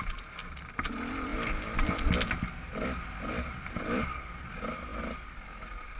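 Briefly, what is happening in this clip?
Off-road motorcycle engine heard from on the bike.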